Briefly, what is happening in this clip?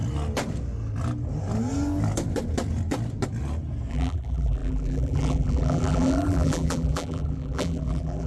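BMW engine revved over and over.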